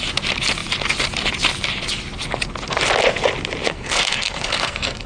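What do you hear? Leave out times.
Thin Bible pages being leafed through.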